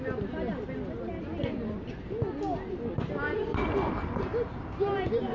Tineretului Park, București, Romania - Kids Playing Football in Tineretului Park
Recording outside a small, concrete-floor football field with a SuperLux S502 ORTF Stereo Mic plugged into Zoom F8
2 October 2016, 12:20